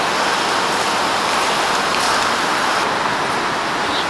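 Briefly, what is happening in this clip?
Steady city street noise of traffic and the general hum of a busy road.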